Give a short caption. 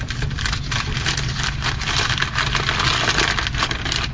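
Plastic packaging crinkling and rustling as small parts are unwrapped.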